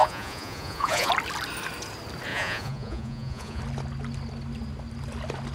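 Soft splashing of water as a swimmer moves through a pool, a few quiet splashes in the first three seconds. About three seconds in it cuts to a faint, steady low hum.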